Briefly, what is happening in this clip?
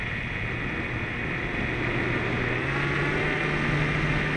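Model airplane's motor and propeller heard from the onboard camera, a steady whine over wind rush.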